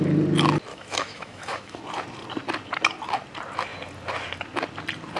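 Close-miked mouth eating sounds: a run of many short, crisp crunches and wet chewing clicks from a mouthful of food and raw vegetables. It is preceded by a louder steady low hum that stops abruptly about half a second in.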